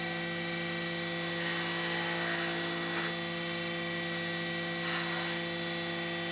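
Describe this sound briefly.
Table saw motor running steadily, with several short louder bursts as the blade cuts into a wooden board fed along the fence.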